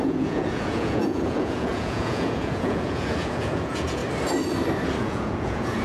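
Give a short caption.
Freight train of covered hopper cars rolling over a steel girder trestle: a continuous heavy rumble and rattle with repeated clacking of wheels over rail joints.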